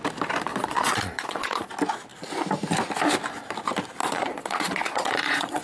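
Stiff clear plastic blister packaging crinkling and crackling as it is pried apart by hand, with irregular sharp clicks and taps as the die-cast toy monster truck is pulled out and set down.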